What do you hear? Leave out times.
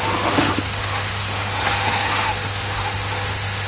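MST radio-controlled scale crawler climbing wet rock: its small electric motor and gears whine in short spurts, and the tyres and chassis scrabble and knock against the stone. A steady low hum runs underneath.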